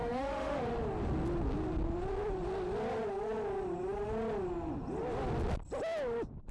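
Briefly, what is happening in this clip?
Brushless motors and 5-inch props of a 250-size racing quadcopter (Cobra 2206 2100 kV), heard from its onboard camera. The whine wavers up and down in pitch with throttle changes.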